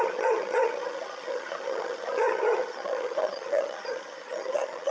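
Shelter dogs barking in a kennel chorus: three loud barks near the start and two more a little past halfway, over many fainter barks and yips.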